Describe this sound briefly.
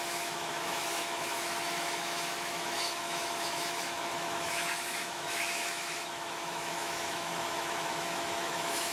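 Shop vacuum running steadily with a constant motor whine, its hose nozzle worked over a router's open switch housing to clear fine dust from the power switch. Short hissing rattles come and go as the nozzle moves.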